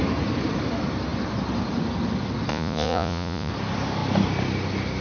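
Steady low hum of a motor vehicle engine running, with two sharp knocks close together about three seconds in.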